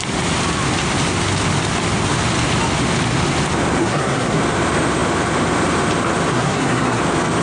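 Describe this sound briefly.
Steady, loud noise at a fully involved structure fire: the building burning, with fire engines running.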